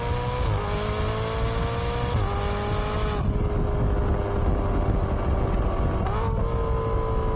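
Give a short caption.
Ferrari 488 GTB twin-turbo V8 heard at the tailpipes through a Fi Exhaust valvetronic catback with catless downpipes, driven on the road.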